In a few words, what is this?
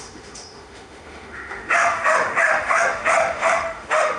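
dog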